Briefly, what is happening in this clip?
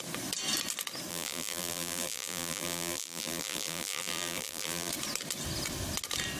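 Popcorn kernels popping in a hot metal pan.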